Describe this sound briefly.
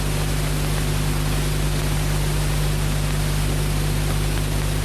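Steady hiss with a low hum underneath, the background noise of an old film soundtrack, with no distinct sounds in it.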